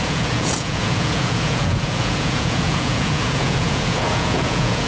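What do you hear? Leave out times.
Steady rushing of a stream flowing through a new stony bed.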